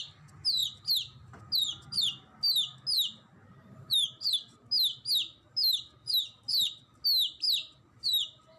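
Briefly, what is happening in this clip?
Red junglefowl chick giving shrill distress peeps in quick runs of several notes with short breaks: the call of a lost chick calling for its mother.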